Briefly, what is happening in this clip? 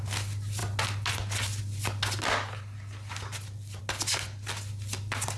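A tarot deck being shuffled by hand: a run of quick papery riffles and card snaps.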